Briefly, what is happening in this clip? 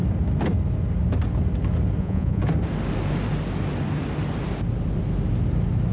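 A frigate's engines rumble steadily under rushing sea water from its wake and along the hull.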